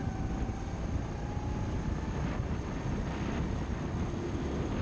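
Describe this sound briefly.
Rental go-kart engine running hard under the driver, heard from on board; its pitch drops and climbs again as the kart slows for corners and accelerates out of them.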